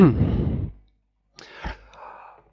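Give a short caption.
A man sighing and breathing out into a headset microphone. A voiced sigh with a gliding pitch comes first.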